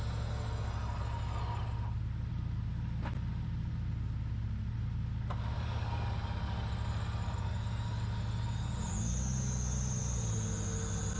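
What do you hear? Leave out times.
Off-road 4x4 engine running steadily at low revs while the vehicle sits stuck in a muddy rut, with the hiss of heavy rain.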